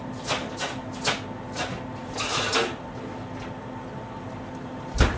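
Kitchen handling noises: a few short clicks and rustles, a longer rustle a little before the middle, and a solid thump near the end, over a faint steady hum.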